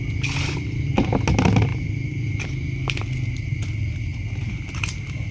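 Plastic baskets, a plastic basin and a mesh net being handled: a quick cluster of sharp knocks and rustles about a second in, then a few single clicks, over a steady high hum.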